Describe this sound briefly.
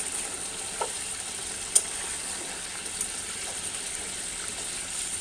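Thick egg curry gravy simmering and sizzling in a nonstick pan, a steady bubbling hiss. A spoon stirring the gravy knocks against the pan a few times with short sharp clicks.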